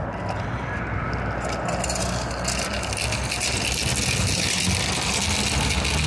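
Street traffic: a motor vehicle engine runs with a steady low hum, and road noise grows louder over the last few seconds. A brief steady low tone comes near the end.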